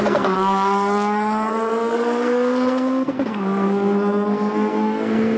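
Drag-racing cars at full throttle going by and pulling away. The engine's pitch drops sharply just as they pass, then climbs steadily through the gear. It falls at an upshift about three seconds in and climbs again.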